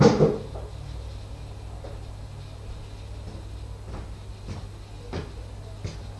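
A single loud knock near the start, something being shut, then light footsteps on a tiled floor approaching, over a steady low hum.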